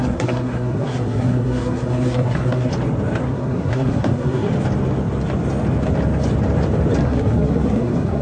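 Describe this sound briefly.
Volvo FH 440 plow truck's diesel engine running steadily while driving, heard from inside the cab, with steady road and plow noise and scattered light clicks and rattles.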